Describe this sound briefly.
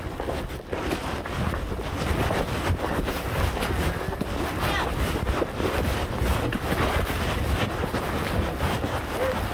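A horse walking on a trail: hooves, tack and movement noise, with wind and rustling on the microphone.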